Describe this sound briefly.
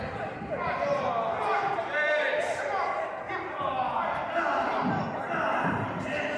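Thuds of a child's kicks and punches landing on a padded kick shield, over the chatter of many children's voices in a large hall.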